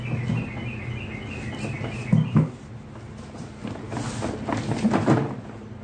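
Cardboard box flaps being pulled open and handled, with two sharp thumps about two and a half seconds in and scraping, rustling cardboard toward the end. A rapid high chirping runs through the first couple of seconds.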